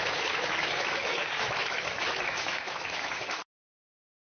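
Audience applauding steadily, cut off suddenly about three and a half seconds in.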